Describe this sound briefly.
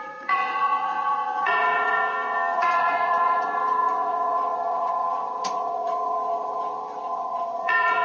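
Jauch tubular-chime clock movement with five chime tubes, its hammers striking a chime tune in phrases of four notes with pauses between them, each tube ringing on under the next.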